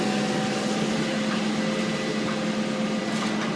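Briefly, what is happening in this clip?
A steady mechanical hum with a low, even tone over a hiss, like a running appliance or fan.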